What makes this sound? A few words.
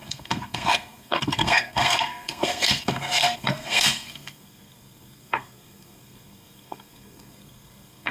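battery handling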